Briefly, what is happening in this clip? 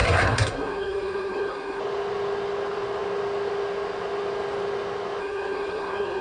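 Steady hum throughout, with metal plates knocked and clanked on a metal bench a few times.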